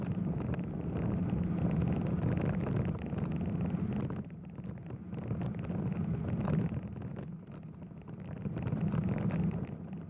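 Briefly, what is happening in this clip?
Steady road noise recorded from a camera mounted on a moving bicycle.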